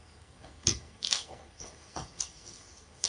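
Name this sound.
balsa wood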